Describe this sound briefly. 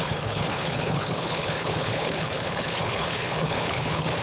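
Supercharged engine of a Chevrolet S10 pulling truck running steadily under load as it drags a weight sled.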